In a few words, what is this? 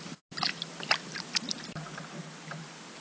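water splash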